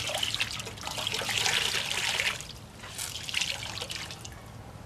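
Water running and trickling from a wet microfiber cloth being wrung out into a steel bowl. There is a longer, louder stream in the first half and a second, weaker one about three seconds in.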